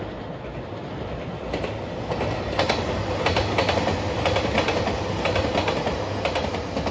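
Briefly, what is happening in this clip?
A train running past on elevated track, its wheels clicking over the rail joints, fading away.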